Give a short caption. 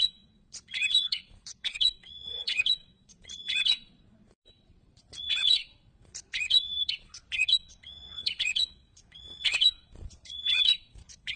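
Caged prenjak kepala merah calling noisily and without let-up.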